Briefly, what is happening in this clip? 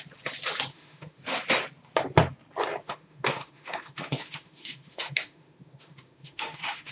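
A sealed hockey card box being opened and its wrapped card packs handled: irregular scrapes and taps of cardboard and paper, with crinkling of the pack wrappers.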